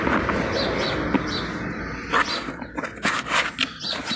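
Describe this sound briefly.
Sharp plastic clicks and knocks as hands handle lithium-ion battery packs in a cordless lawn mower's battery compartment.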